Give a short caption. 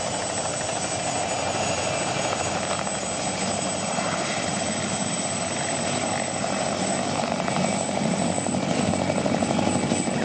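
Helicopters running close by.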